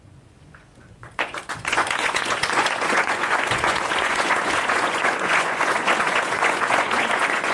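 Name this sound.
audience applause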